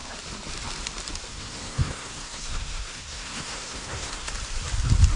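Tall dry prairie grass rustling and crackling as someone pushes through it, with a few dull footfall thuds near the end.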